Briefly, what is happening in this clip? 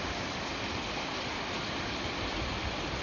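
Glacial meltwater stream running over rocks.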